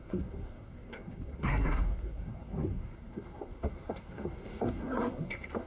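Irregular knocks and bumps of someone moving about a fishing cutter's cabin, with one heavy thud about one and a half seconds in and a cluster of knocks a little after five seconds, over a faint low steady hum.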